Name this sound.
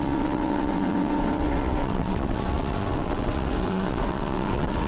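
outboard motor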